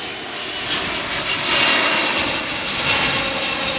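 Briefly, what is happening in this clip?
A jet airliner's engines.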